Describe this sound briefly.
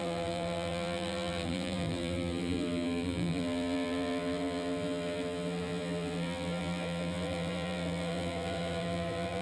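Race car's V8 engine running hard, heard from inside the cockpit.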